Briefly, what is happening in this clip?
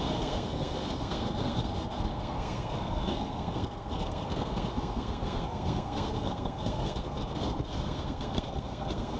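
Wind buffeting the microphone over steady road and running noise from a vehicle driving along a street.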